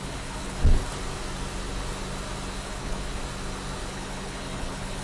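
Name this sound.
car engine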